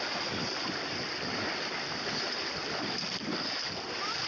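Wind buffeting the microphone over choppy water splashing around a boat, with a few louder gusts about three to four seconds in.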